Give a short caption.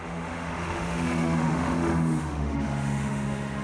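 Diesel train engines droning as trains pass.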